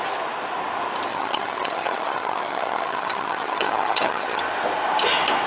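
Scattered light clicks and taps as gloved hands work a spring clip onto the top of a rear air suspension bag, with several sharper clicks about three and a half to five and a half seconds in, over a steady hiss.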